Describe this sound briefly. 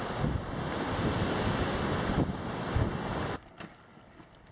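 Wind rushing over the camera microphone, a loud steady roar of noise.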